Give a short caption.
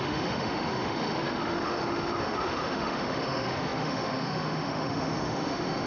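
Diesel passenger trains rolling past on the tracks.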